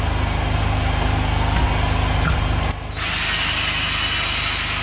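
Cordless drill spinning a scrub brush on a wet leather car seat, its motor running steadily with a faint whine. A click comes about two and a half seconds in, the sound changes a little just after, and it cuts off suddenly near the end.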